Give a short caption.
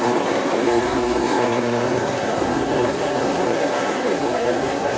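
Oster countertop blender motor running, blending a fruit smoothie.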